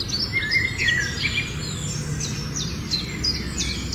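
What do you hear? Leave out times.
Birds singing: many short chirps and trills, over a low steady background hum.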